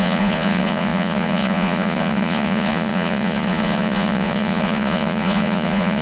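Chester DB10 metal lathe running steadily with a spinning chuck, giving a constant hum over a broad mechanical hiss while a brass bar is turned down.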